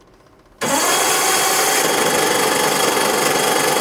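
Five-cylinder radial two-stroke snowmobile engine being started without choke: about a second in, a loud, dense, steady mechanical noise starts suddenly and holds for about four seconds, then cuts off abruptly without the engine staying running.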